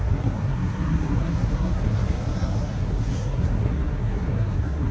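Steady low rumble of road traffic, with wind buffeting the microphone.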